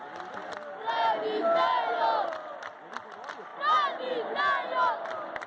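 Arena crowd shouting and cheering at a live wrestling match, with loud, high-pitched shouts from spectators close by, repeated every half second to a second and peaking near the end, over a steady crowd din and scattered sharp claps.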